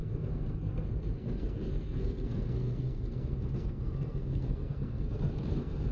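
Steel roller coaster train running along its track at speed: a loud, steady low rumble of the wheels on the steel rails, mixed with wind buffeting the onboard camera's microphone.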